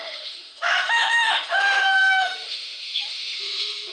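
A rooster crowing once, starting about a second in: a loud call of about a second and a half that ends on a long held note.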